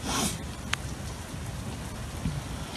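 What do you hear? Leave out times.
Steady falling rain, an even hiss of drops on the wet street and yard.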